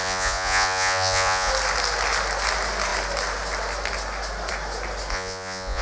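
A congregation applauding, a dense crackle of many hands clapping that swells about half a second in and eases off toward the end.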